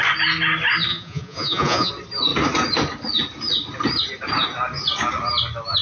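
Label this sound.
chicken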